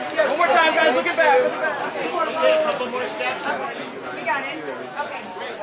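Overlapping voices of red-carpet photographers and press chattering and calling out, growing quieter toward the end.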